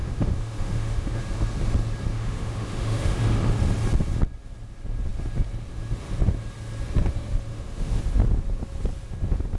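Twin outboard motors pushing a boat at speed through choppy water, with a steady engine whine and heavy wind buffeting on the microphone.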